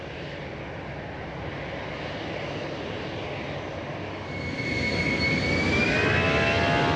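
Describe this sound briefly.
Aircraft engines.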